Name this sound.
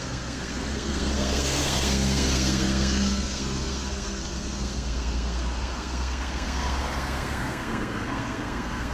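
car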